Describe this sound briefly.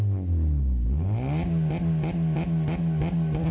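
Honda Civic FD's four-cylinder engine revved through an axle-back exhaust with the resonator deleted and a Greddy muffler.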